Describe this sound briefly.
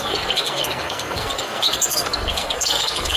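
Songbirds chirping and twittering continuously in quick, high runs of notes over a steady background hiss.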